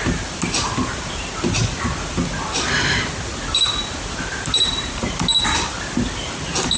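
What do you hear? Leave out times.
Light stylus taps on a Brother ScanNCut cutting machine's touchscreen, several of them answered by the machine's short high key-press beep, about five beeps spread unevenly.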